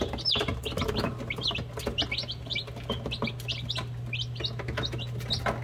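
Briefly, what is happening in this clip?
A brood of day-old chicks (Buff Orpington, Cream Legbar and Black Copper Marans) peeping constantly, many short high chirps overlapping, over a steady low hum.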